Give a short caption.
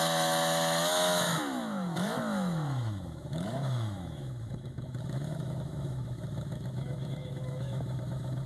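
Small single-cylinder engine of a modified pulling lawn tractor held at high revs.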